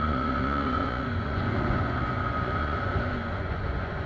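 Suzuki Gixxer SF 250's 249 cc single-cylinder four-stroke engine under hard acceleration. Its pitch rises, drops at an upshift about a second in, then climbs again, under heavy wind rush at speeds over 60 km/h, with a steady high whistle.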